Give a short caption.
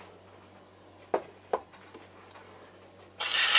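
Gaggia Gran Prestige espresso machine's panarello steam wand purging.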